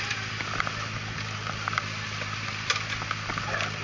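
Honda CBR1000RR Fireblade's inline-four engine idling steadily with the bike stopped, with scattered light clicks and taps over it.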